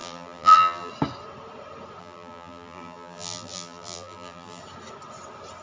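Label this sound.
cookware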